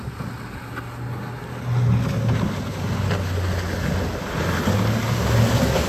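Outboard motor running at speed on a RIB, a steady low hum that gets louder about one and a half seconds in, over rushing water and wind on the microphone.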